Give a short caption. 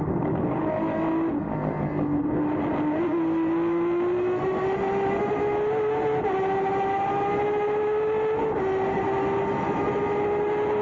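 Turismo Carretera Torino race car's straight-six engine running hard at high revs, heard from inside the cockpit.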